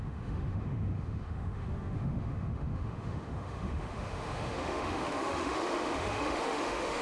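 Ichibata Electric Railway 3000 series two-car electric train, a former Nankai 21000 series set, approaching and passing close by, its wheels running on the rails. The train noise builds about halfway through and is loudest near the end as the cars go past.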